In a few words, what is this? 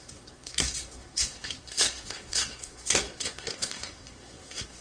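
card pack wrapper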